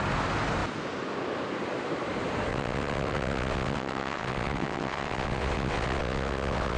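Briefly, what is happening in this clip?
Motorway traffic, with heavy trucks including Scania tractor units and cars passing at speed: a steady rush of tyre and engine noise over a low engine drone.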